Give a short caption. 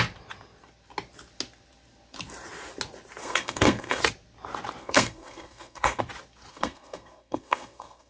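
Plastic bottom cover of a notebook being pried off by hand: a series of irregular sharp clicks and snaps as its clips pop loose, with softer scraping and crackling of plastic in between.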